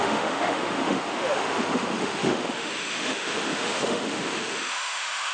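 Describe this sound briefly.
Small surf waves breaking and washing up a sandy beach in a steady, swelling hiss, with wind on the microphone.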